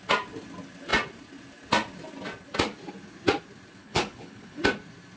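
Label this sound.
hammer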